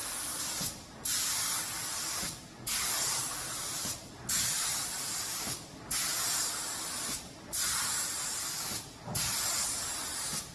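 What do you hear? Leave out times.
Spray gun of an automatic door painting machine hissing as it atomizes paint with compressed air.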